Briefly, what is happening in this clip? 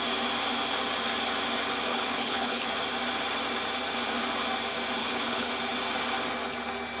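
Warco metal lathe running steadily with its motor and gear hum while a turning tool takes a light cut on a spinning aluminium part.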